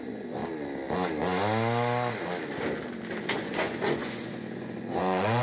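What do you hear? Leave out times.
Petrol chainsaw cutting through a tree branch.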